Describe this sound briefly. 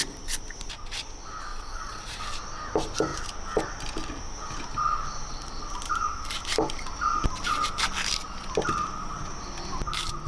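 Outdoor ambience.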